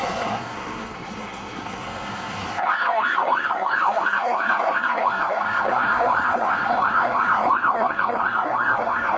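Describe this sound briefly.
A double-decker bus engine running as the bus drives past, growing louder.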